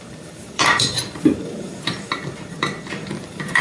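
Power cord being wrapped around a small table saw: the cord and its plug rustle and knock against the saw's body, with a few sharp clicks, two about a second in and the loudest near the end.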